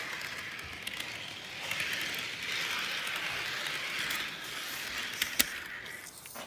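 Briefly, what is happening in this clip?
Model train running along the track with a steady rattling hiss and scattered sharp clicks.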